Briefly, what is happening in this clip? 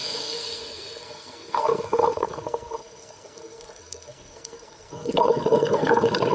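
Scuba diver breathing through a regulator underwater: a hiss on each inhale.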